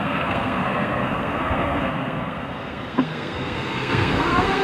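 Floodwater rushing steadily through a channel, with one brief knock about two-thirds of the way through.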